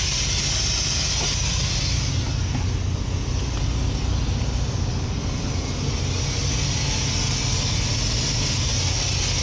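Steady hiss of compressed air leaking from a truck's air-operated engine fan clutch, over a steady low drone. The leak is at the clutch itself, which the driver puts down to a failed gasket at a joint.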